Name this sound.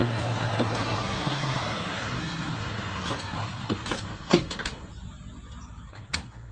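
vehicle rumble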